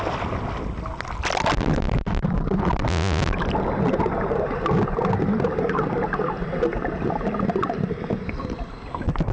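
Swimming pool water heard through a microphone held underwater: a loud, muffled rumbling and gurgling of stirred water and bubbles, with a few sharp splash-like knocks. It falls away as the microphone comes back out of the water near the end.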